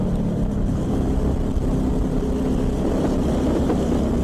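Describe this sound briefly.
Briggs & Stratton LO206 single-cylinder four-stroke kart engine running flat out and close to the microphone, its revs repeatedly falling and rising as the kart brakes for corners and accelerates out of them.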